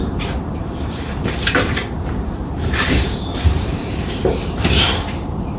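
A handful of separate knocks and clicks, about six over several seconds, against a faint background hiss. No engine is running yet.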